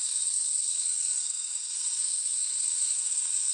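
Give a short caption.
Cordless hands-free electric can opener running around the rim of a can, a steady, high, slightly wavering motor whine.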